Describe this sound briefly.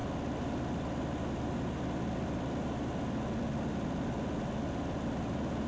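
Cabin noise of a Luscombe light airplane in flight: the piston engine and propeller drone steadily and loudly, unchanging throughout.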